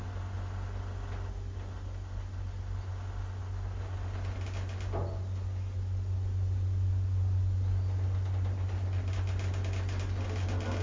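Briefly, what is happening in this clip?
Kristianstad Hiss & El hydraulic elevator running as the car travels between floors.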